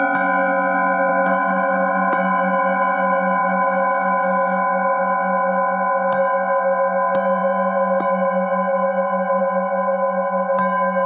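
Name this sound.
singing bowl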